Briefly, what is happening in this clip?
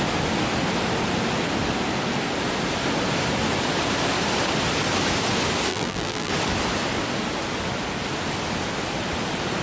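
Ocean surf washing into a rocky cove.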